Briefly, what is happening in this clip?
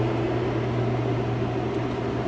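Small electric fan on a DIY candle convection heater running with a steady hum, blowing warm air off the heater.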